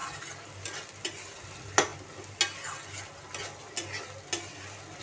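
Spatula stirring chana dal in frying masala in a kadhai: a light sizzle with sharp scrapes and knocks of the spatula against the pan every second or so, as the dal is fried (bhuna) in the masala.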